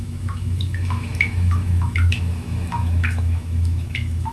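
Bathtub faucet dripping into the bathwater: short plinking drops, about three a second at uneven spacing, over a low hum that swells and fades.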